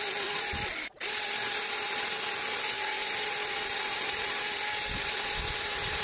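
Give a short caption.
End mill spinning in a power-driven spindle and cutting a notch into the edge of a metal disc: a steady motor whine over the hiss of cutting.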